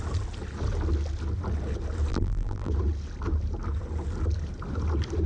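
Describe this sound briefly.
Wind buffeting the microphone in a steady low rumble, over the splashing and dripping of a kayak paddle dipping into lake water stroke after stroke.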